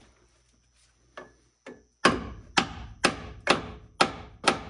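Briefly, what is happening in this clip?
Hammer knocking a factory alignment rivet out of a 2003 GMC 2500HD's frame: a few lighter knocks, two hard blows.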